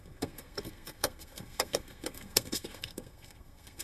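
Sharp, irregular clicks and light metallic taps on a fishing boat, about three to four a second, over a low steady rumble.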